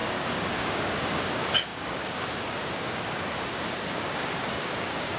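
Steady rush of a fast mountain river's white-water rapids tumbling over boulders, with a single brief knock a little under two seconds in.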